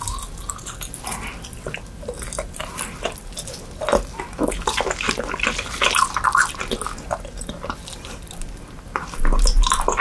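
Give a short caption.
Close-miked eating sounds: wet chewing and biting of chewy, gelatinous spicy pork tail and beef bone marrow, made of many small irregular smacks and clicks.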